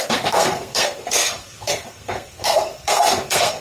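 A spoon scraping and knocking against a kadai as thick mashed-potato samosa filling is stirred: repeated quick, sharp scrapes, about two a second.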